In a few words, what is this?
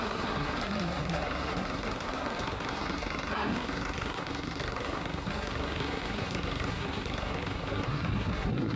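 forklift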